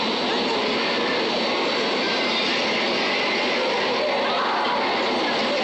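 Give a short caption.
Hurricane simulator's blower driving a loud, steady rush of wind through the booth, with a thin high whine on top.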